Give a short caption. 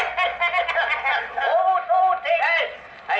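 A spoken comedy recording playing on an Edison Amberola cylinder phonograph: two voices talking back and forth through the horn, thin and narrow-sounding with no bass. The words don't seem to be in English.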